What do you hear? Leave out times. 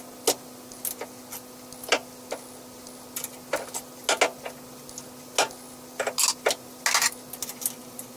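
Irregular small metallic clicks and clinks as a four-jaw independent chuck and hand tools are handled on a stopped lathe. The clicks come in uneven clusters over a faint steady hum.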